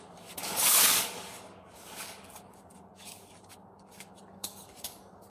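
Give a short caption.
Metal wire shopping cart being handled and shifted on its side on concrete.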